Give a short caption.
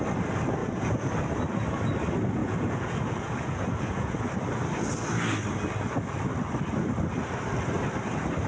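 Wind rushing over the microphone of a moving motorcycle, with the bike's engine and road noise steady underneath.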